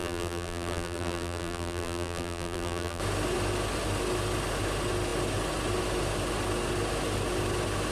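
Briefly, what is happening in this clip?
2024 Honda Pilot TrailSport's V6 engine idling steadily, a constant hum. The engine is stuck running after a remote start and cannot be shut off, an electrical fault the dealer blames on water in the wiring harness.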